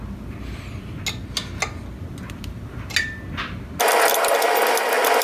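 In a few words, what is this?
wrench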